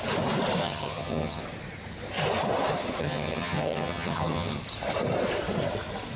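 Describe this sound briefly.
Small sea waves breaking and washing up a pebble beach.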